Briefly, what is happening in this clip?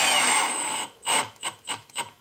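Milwaukee Fuel cordless drill/driver driving screws into a plywood panel.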